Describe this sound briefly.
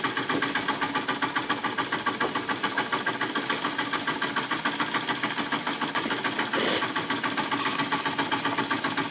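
Two small Retrol model steam engines, a horizontal engine driving a dynamo and a beam engine, running together under steam: a fast, even beat of exhaust puffs and mechanical clatter.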